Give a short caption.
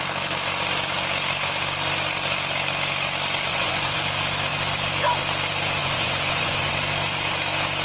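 Ford 420 backhoe's diesel engine working under load.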